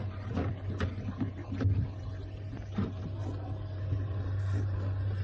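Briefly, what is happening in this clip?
Cutting pliers clicking and snipping on copper refrigerant tubing, in a handful of sharp, separate clicks over a steady low hum.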